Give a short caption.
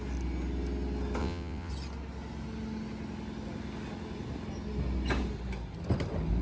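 Rear-loading garbage truck running at the curb: a steady engine hum with frequent clattering knocks and bangs as wheeled trash carts are tipped and bulky items are thrown into the hopper.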